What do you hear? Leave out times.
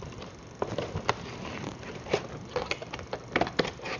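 Cardboard doll box and its clear plastic tray being handled and opened: irregular crinkling, scraping and clicking of cardboard and plastic.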